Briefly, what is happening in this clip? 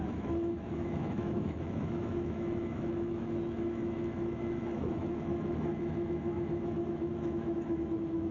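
MCW Metrobus double-decker with a Cummins engine, heard from on board while under way. The engine and driveline run steadily with a constant whine, along with rattles from the body.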